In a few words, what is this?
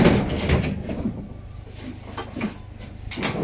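knocking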